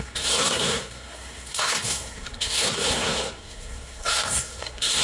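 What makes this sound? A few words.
shovel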